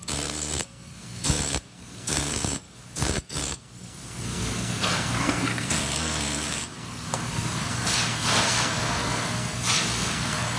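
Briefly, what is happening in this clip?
Pneumatic needle scaler chattering against a steel weld in several short trigger bursts, clearing slag from the fillet welds.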